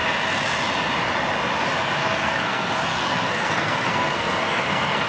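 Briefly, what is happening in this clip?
F-35B Lightning II hovering on its jet engine and lift fan: a loud, steady jet roar.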